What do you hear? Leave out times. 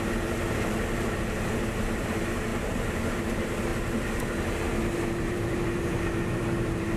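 Claas Lexion 770 combine harvester running while harvesting, heard from inside the cab: a loud, steady drone with a constant hum.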